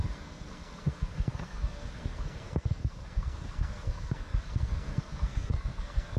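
Water in an apple dump flume sloshing around a GoPro at the surface, with irregular muffled knocks as floating apples bump against the camera and each other; the sharpest knock comes about two and a half seconds in.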